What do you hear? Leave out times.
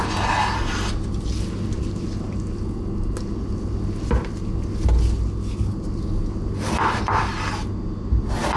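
Chef's knife cutting tomatoes on a wooden chopping board.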